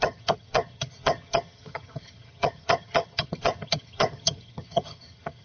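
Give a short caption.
Kitchen knife slicing fresh red chili peppers on a thick wooden chopping block.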